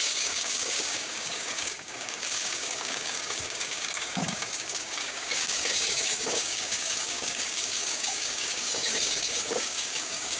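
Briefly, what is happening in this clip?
Frying in a wok: hot oil and egg sizzling.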